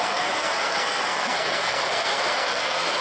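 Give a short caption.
The River Swale running shallow and fast over a stony riffle: a steady sound of water rushing and babbling over stones.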